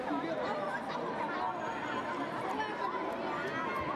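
Crowd chatter: many people talking at once in a large hall, a steady mix of overlapping voices with no single clear speaker.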